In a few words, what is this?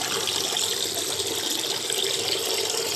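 running water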